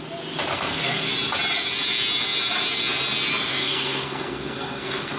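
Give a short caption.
Stir-frying in a stainless-steel wok.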